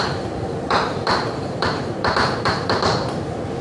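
Chalk tapping and scraping on a blackboard as words are written: about eight short, sharp, uneven clicks, some with a brief high ring.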